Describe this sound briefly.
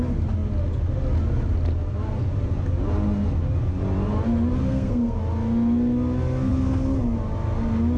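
Small race car's engine heard from inside the cockpit, revving up and dropping again and again as the car accelerates, lifts and changes gear through a cone slalom.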